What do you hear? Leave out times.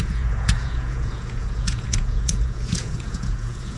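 Small screwdriver blade clicking and scraping in the slot of a tiny screw on a brass steam-engine cylinder end plate as the screw is worked loose. Scattered faint ticks.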